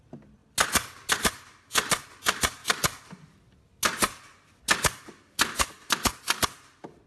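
Pneumatic nail gun firing again and again, driving fasteners into a wooden cabinet frame: sharp cracks, often in quick pairs, about two to three a second, starting about half a second in with a short pause near the middle.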